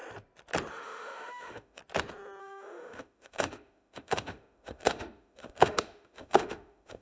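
Two cordless drill/drivers, a DeWalt and a Milwaukee, with their chucks locked together, run in short bursts of about a second each as they fight each other, cutting out on their overload cutoff. This is followed by a string of sharp clicks and knocks, about two a second.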